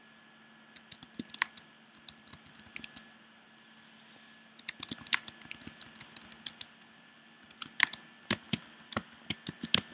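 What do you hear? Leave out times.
Typing on a computer keyboard: quick runs of key clicks, with short pauses.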